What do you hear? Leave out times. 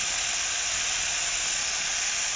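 A power sanding tool working against the steel blade of a pair of Heinisch tailor's shears, resurfacing it: a steady grinding hiss.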